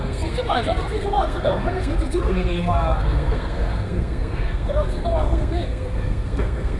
Laoximen Station, Shanghai - in the station
Walking through the station, Conversion to another subway line, On the platform waiting for the train, Binaural recording, Zoom H6+ Soundman OKM II